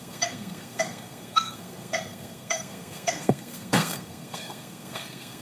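Phone metronome app clicking evenly, about two clicks a second, seven clicks in all, stopping about three seconds in. A sharp knock and a short loud noisy burst follow around three and a half seconds in, then only faint sound.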